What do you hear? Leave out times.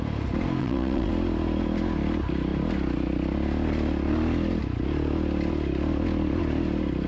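Yamaha WR450F dirt bike's single-cylinder four-stroke engine running under way on a rocky trail, its pitch rising and falling as the throttle opens and closes.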